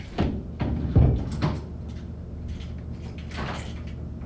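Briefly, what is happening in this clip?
A house's front door being unlocked and opened: a run of clicks and knocks.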